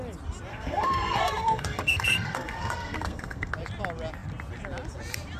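Young soccer players shouting and calling out across the field, loudest from about a half to three seconds in, with a few sharp knocks and a low steady rumble.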